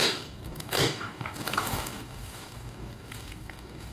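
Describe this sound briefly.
Hands squeezing and stretching a large mass of sticky mixed slime, making irregular crackling clicks and pops, with a few brief quieter pauses between handfuls.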